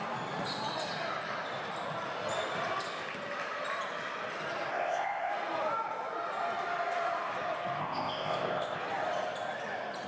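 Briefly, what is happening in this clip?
Live basketball game in a gym hall: the ball bouncing on the hardwood floor in a run of short knocks, over a steady din of players' and spectators' voices.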